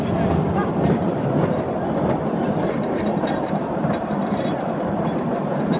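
Narrow-gauge mine train running through a rock tunnel: a steady rumble of the wheels on the track with scattered clicks.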